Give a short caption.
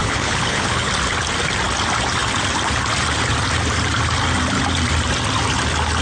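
Small garden pond waterfall running steadily, water trickling over stacked stones into the pond.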